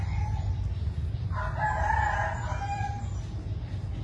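A rooster crowing once, a single crow of about a second and a half starting about one and a half seconds in, over a steady low rumble.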